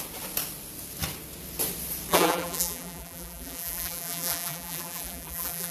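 A padded carry bag packed with background stands and crossbar being handled and set down, making a series of separate knocks. The loudest comes about two seconds in with a short rustle.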